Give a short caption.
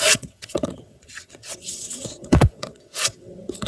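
Plastic toy blaster and foam darts handled close to the microphone: scattered clicks and knocks with some rubbing and scraping.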